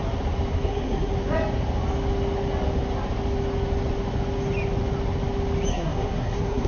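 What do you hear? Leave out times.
Steady low rumble with a constant mechanical hum, like distant traffic or machinery.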